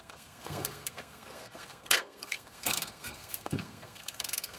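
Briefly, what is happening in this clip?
Socket ratchet clicking in short, irregular runs as the alternator's mounting bolt is loosened to slacken the drive belts.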